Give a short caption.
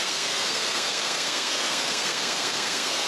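Waterfall spilling in many thin streams down a mossy cliff into a rocky river: a loud, steady rush of falling water.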